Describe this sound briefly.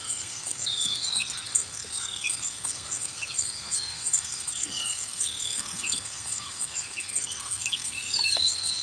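Pond-side nature ambience.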